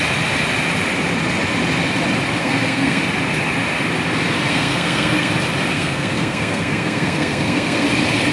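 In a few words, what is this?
train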